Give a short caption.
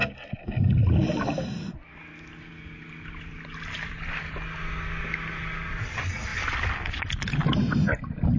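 Underwater diver's breathing through a regulator.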